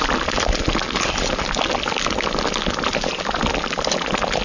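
Thickened sweet-and-sour sauce boiling in a pan, a steady run of many small bubble pops.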